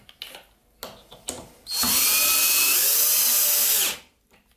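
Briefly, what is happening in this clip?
Parkside cordless drill/driver driving flat-headed screws into a sofa's chipboard frame, in two runs.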